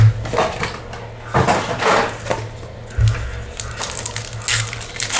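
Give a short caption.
Foil-wrapped trading-card packs being handled and stacked out of a cardboard hobby box: irregular crinkling rustles of the wrappers with light taps of packs against each other and the box.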